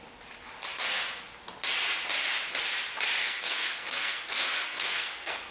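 Clear adhesive mosaic tape peeling off its roll in about ten short pulls, roughly two a second, starting about half a second in.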